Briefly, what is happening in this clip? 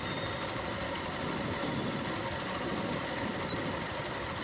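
Motorbike engine running steadily as the bike rides along.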